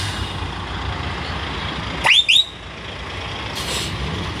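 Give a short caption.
Trucks in a convoy rumble closer.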